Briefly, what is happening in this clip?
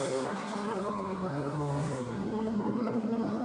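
A pack of wingless sprint car engines running hard together, several at once. Their pitches rise and fall as the cars lift through the turns and accelerate down the straights.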